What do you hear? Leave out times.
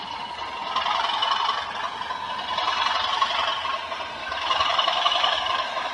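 Sound decoder in an OO gauge model diesel locomotive playing a British diesel engine working under load through its small speaker, mixed with the rumble of model wagon wheels on the track.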